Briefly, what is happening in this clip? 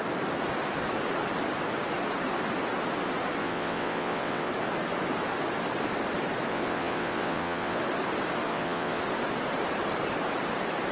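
River water rushing steadily, a constant even noise that never lets up.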